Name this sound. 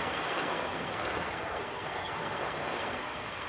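ocean waves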